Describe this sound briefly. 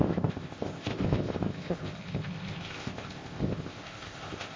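John Deere loader tractor's engine running steadily under light load as it pushes a crumpled pool along the ground, with occasional knocks.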